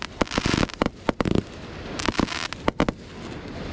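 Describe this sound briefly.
Fireworks display.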